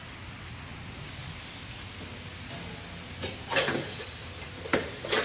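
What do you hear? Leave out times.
Metal rods and stainless-steel parts of a multihead weigher clinking and scraping as they are handled and lifted out.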